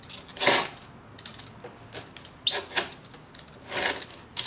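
Utility knife cutting through leather, trimming off the excess edge in about half a dozen short, separate strokes.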